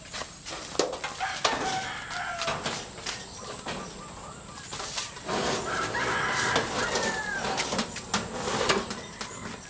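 A rooster crowing once, about five seconds in, over repeated knocks and rattles from a steel-bar animal cage being handled. A short high call comes near the end.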